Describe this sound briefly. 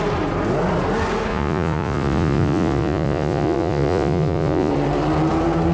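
Tyrrell Formula 1 car's engine running as the car drives round, its note rising and falling with the throttle.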